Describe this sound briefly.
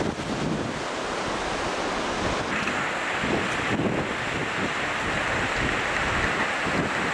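Sea surf washing onto a rocky shore, mixed with wind buffeting the microphone: a steady rushing noise that shifts abruptly a few times.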